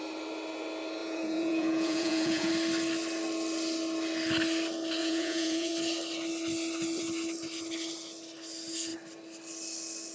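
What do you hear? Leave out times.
Wet-and-dry shop vacuum running at full speed with a steady motor whine, sucking loose soil and grit up its hose with a crackling hiss.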